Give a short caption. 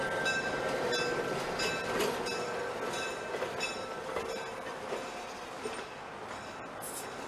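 EMD SW8 switcher locomotive with its eight-cylinder 567 diesel running, drawing closer at low speed with wheels clicking over the rail joints.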